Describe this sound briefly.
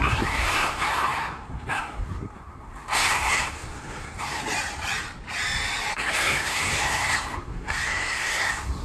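Arrma Typhon radio-controlled car's electric motor whining in repeated bursts of throttle, with tyre noise on the paving and tarmac.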